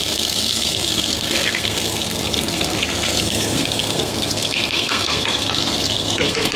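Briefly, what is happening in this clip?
Butter frying in a pan, a steady sizzle.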